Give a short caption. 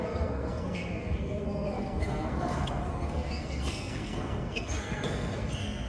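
Sharp hits and knocks of a doubles match on an indoor court, coming at irregular intervals, with voices in the background.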